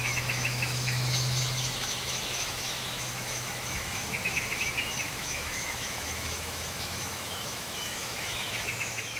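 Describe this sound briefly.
Evening garden ambience: birds, blackbirds among them, calling and chirping on and off over a steady low rumble of distant traffic.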